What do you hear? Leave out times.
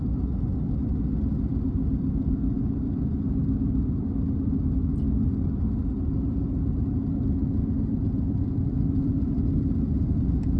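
Car driving at steady road speed, heard from inside the cabin: a continuous low rumble of tyres and engine with a drone that drifts slightly in pitch.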